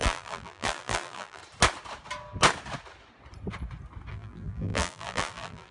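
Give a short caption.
Caracal C 9mm pistol firing in pairs and short strings: roughly eighteen sharp shots in all.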